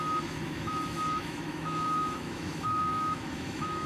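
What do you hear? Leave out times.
Diesel engines of Cat 730C articulated dump trucks and a Cat 330F excavator running.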